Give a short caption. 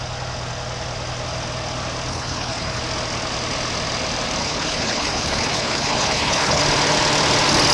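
1991 Ford L8000's six-cylinder diesel engine idling steadily just after starting.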